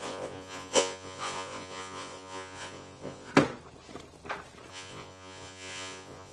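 Chicken stock simmering in a pot with a faint bubbling, and two sharp clacks of kitchen items being handled, one about half a second in and a louder one near the middle.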